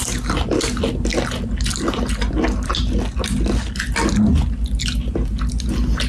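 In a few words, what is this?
chewing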